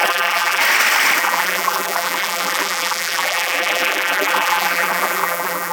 Cape Kujskij-sea pebbles, White Sea, Russia - Cape Kujskij-sea pebbles
Cape Kujskij-sea pebbles.
Мыс Куйский, шум моря, мелкая галька.